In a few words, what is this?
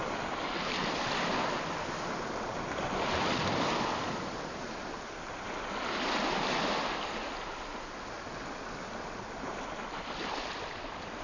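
sea waves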